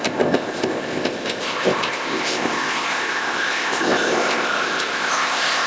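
BNSF diesel freight locomotives approaching and passing close, engines running under a steady rumble that builds toward the end. Sharp clicks of wheels over rail joints come in the first couple of seconds, with faint steady whining tones underneath.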